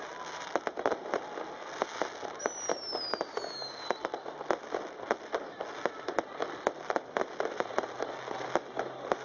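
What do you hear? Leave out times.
Fireworks and firecrackers going off in a dense, continuous stream of bangs and crackles.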